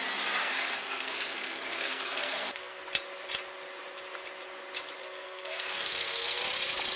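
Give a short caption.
Hand file rasping back and forth over the steel of a rusty hatchet head clamped in a vise, stroke after stroke with short breaks between them.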